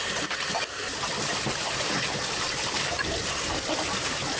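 Water pouring and splashing into a stainless steel sink as glassware and a cup are rinsed, a steady run of water.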